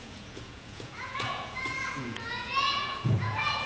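A young child talking in a high-pitched voice, starting about a second in and going on for about two seconds, followed by a short low thump.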